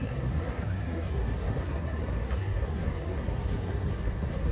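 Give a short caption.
Steady low rumble of city background noise.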